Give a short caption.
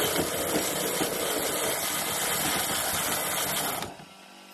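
Traxxas TRX-4 rock crawler's electric motor and gearbox whining as it drives, the pitch rising and falling with the throttle.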